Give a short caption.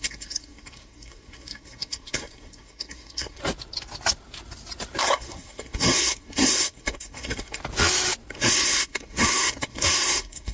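Cordless drill-driver running in short bursts as screws are taken out of a plastic and metal monitor stand, among clattering and sharp knocks of the parts being handled and prised apart.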